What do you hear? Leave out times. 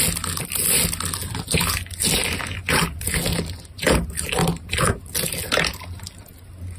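Hands pressing and kneading clear green slime under a layer of white foam beads, giving a run of sharp crunchy, crackling squishes.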